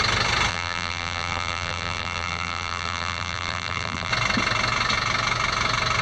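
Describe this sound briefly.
A 1988 Mercedes G-Wagen Wolf's engine idling steadily.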